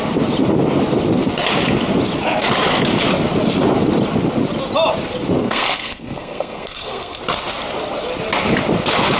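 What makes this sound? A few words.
shotgun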